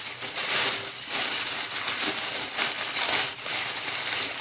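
Rustling and crinkling of packaging being handled as beauty samples are taken out of the box's bag, in uneven bursts.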